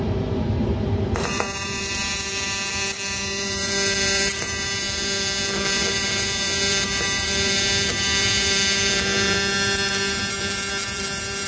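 TIG welding arc on aluminium, a steady electric buzz with a hiss, striking about a second in and held steady while filler rod is fed into the weld pool. Before it strikes there is only a low steady hum.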